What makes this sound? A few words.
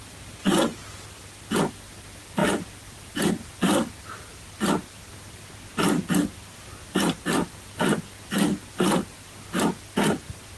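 toy motor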